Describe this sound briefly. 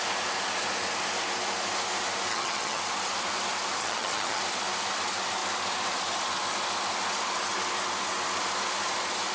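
Yanmar AE447 crawler combine harvester working through a standing grain crop: its engine and cutting and threshing machinery run loud and steady, without a break.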